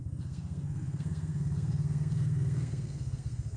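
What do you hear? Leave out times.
Small motorcycle engine running as it passes.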